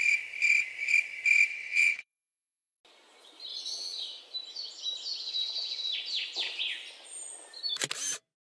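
A cricket chirping in even pulses, about two or three a second, stops a little over one and a half seconds in. After a short silence, birds sing with quick chirps and sweeping whistled notes, cut off by a brief sharp sound near the end.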